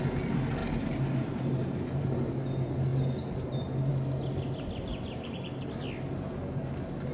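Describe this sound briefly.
Birds chirping over a steady low rumble and hum of a moving chairlift, with a few faint clicks along the way.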